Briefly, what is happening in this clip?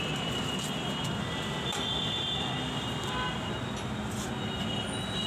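Busy roadside street noise.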